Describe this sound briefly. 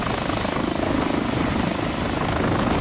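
Airbus H145 (EC145 T2) rescue helicopter running, rotor turning and twin turbines whining, as it hovers low and settles onto a trailer landing platform.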